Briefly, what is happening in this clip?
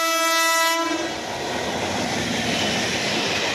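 Indian Railways express passenger train approaching.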